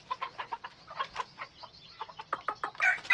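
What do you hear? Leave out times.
Chickens clucking again and again.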